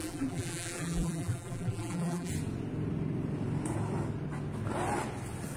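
Paintbrush dragged across a canvas in several short strokes, each a brief scratchy rub, over a low steady background hum.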